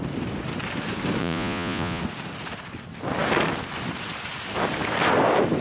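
Wind buffeting a handheld camera's microphone while skiing downhill, a steady rushing noise. Two louder rushes come about three and a half and five and a half seconds in.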